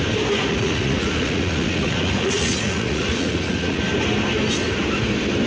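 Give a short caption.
Freight train of tank cars rolling past close by: a steady rumble of steel wheels on the rails, with occasional sharp clicks as wheels cross rail joints.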